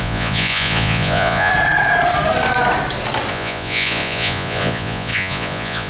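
A rooster crows once, faintly, about a second in, a held call lasting a second and a half. Around it are a few light clinks of steel plates.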